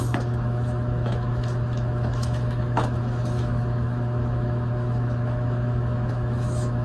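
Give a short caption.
Chunky platform high heels clicking on a tile floor in slow, irregular steps, a few strikes louder than the rest, over a steady low hum.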